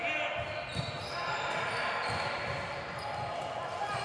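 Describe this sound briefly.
Volleyball rally in a large echoing gym: players shouting and calling to one another while the ball is struck by hand several times with sharp thumps.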